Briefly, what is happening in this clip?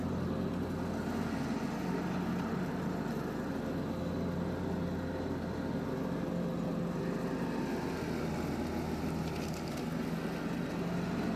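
John Deere 445 garden tractor's engine running steadily under load while its mower deck cuts wet, tall grass.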